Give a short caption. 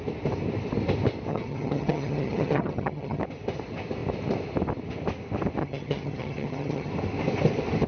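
Passenger train running over a river bridge, a steady rumble with the wheels clacking over the rail joints, heard from inside the coach.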